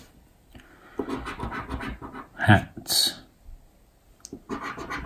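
A coin scraping the coating off a paper scratchcard, in several short spells of rubbing.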